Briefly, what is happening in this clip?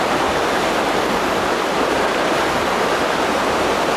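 River rapids rushing.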